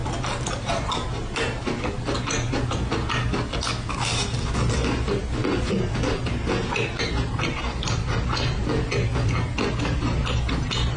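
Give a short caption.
Close-miked eating of crisp biscuit sandwiches with a dark rice filling: many small crunches and wet mouth clicks from biting and chewing.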